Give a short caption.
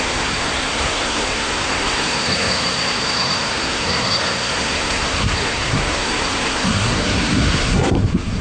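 Heavy thunderstorm rain pouring down, a steady hiss.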